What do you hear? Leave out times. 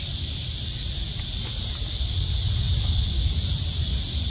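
A steady high-pitched insect chorus fills the air over a low rumble, with a few faint snaps as red chili peppers are picked off the plants.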